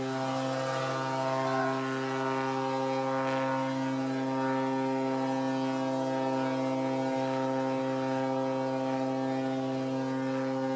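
A large ship's horn sounding one long, steady blast as the ferry is run aground onto a shipbreaking beach.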